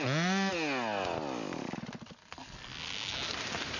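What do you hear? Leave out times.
Chainsaw running under load.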